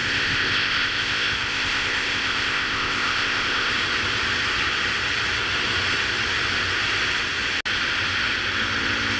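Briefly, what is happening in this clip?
Helmet-camera sound of a Yamaha YZ450F dirt bike riding at road speed: a steady loud rush of wind over the helmet, with the single-cylinder four-stroke engine's drone underneath.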